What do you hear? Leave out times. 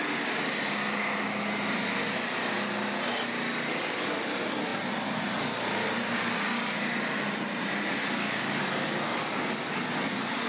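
2004 Universal bullnose edge-profiling machine running steadily: a constant motor hum under a loud, even hiss from its water spray.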